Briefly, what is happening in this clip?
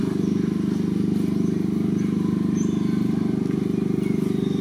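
Steady low drone of a motor engine running, like a vehicle or motorbike nearby.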